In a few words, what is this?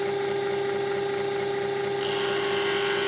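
grinding wheel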